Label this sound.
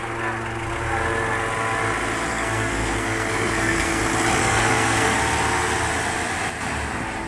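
truck engine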